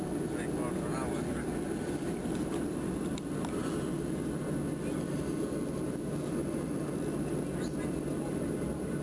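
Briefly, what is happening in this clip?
Steady drone of an airliner's jet engines and cabin air heard inside the passenger cabin while the plane is on the ground, with faint background voices.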